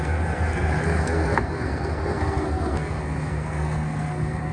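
2005 Bobcat T190 compact track loader running steadily with its diesel engine under way as it works dirt and drives off; the engine note shifts slightly about two and a half seconds in.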